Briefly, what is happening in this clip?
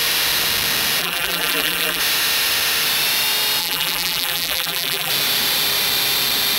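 A motor running steadily close to the microphone over a heavy rushing noise.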